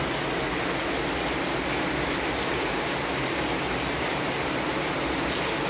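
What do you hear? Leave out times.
Rain falling steadily, a continuous even hiss with no breaks.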